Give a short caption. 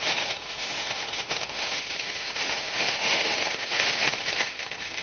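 Gift wrapping crinkling and rustling as a package is unwrapped by hand.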